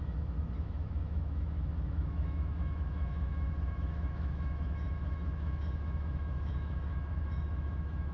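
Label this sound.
freight train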